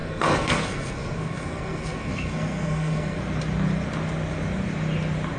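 Two sharp knocks of a tennis ball, about a quarter second apart, just under half a second in, over a steady low hum.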